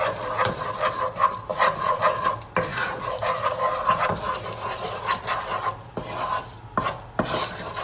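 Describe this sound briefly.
Wooden spoon stirring and scraping a thick roux-and-milk paste around a nonstick saucepan, in many short scrapes, over a steady hum.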